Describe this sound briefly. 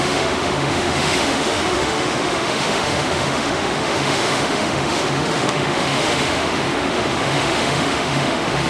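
Small motorboat's engine running steadily under way, a low even hum, with water rushing along the hull and some wind noise.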